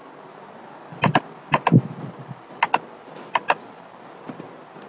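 Clicking at a computer: about eight sharp clicks, most in close pairs a tenth of a second apart, then a few fainter ticks near the end.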